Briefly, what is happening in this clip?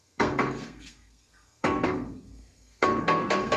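A hand working hard against a glazed ceramic wall tile as it is set.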